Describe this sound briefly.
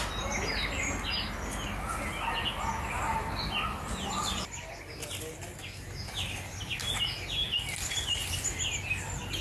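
Many birds chirping and calling, faint, with short repeated chirps throughout over a low steady hum.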